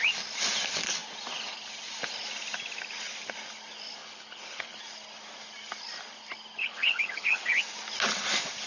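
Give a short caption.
Two bushbuck rams fighting with locked horns in long grass.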